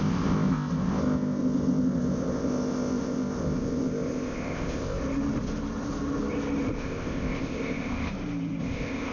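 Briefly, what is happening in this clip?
Jet ski engine running, its pitch rising and falling as the throttle changes, with wind buffeting the microphone and water rushing past the hull.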